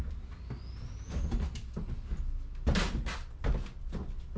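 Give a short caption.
Irregular knocks, clunks and rattles of hands working cables and wood panelling in a plywood-walled trailer, over a steady low rumble.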